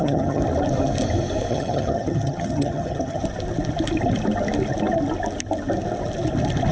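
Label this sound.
scuba bubbles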